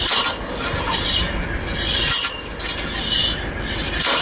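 Three sharp metallic clinks about two seconds apart, with scraping between them, at a borewell drilling rig working its drill pipe.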